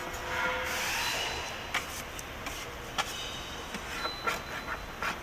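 Hand scraper scraping old seam sealer out of a car body panel's seam: one longer scratchy stroke, then a run of short, sharp scrapes and clicks as the blade catches and chips the sealer.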